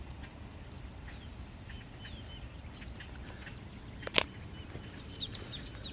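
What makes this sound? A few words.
bird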